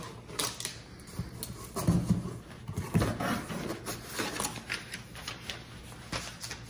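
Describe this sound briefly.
A cardboard shipping box being opened by hand: packing tape slit and pulled off, flaps scraped and folded back, and a sheet of paper lifted out. Irregular scraping and rustling throughout, with a few sharp knocks of the box against the table.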